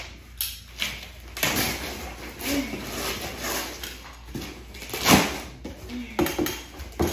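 Large cardboard furniture box being handled and broken down: repeated scraping and rustling of cardboard with sharp knocks, the loudest about five seconds in.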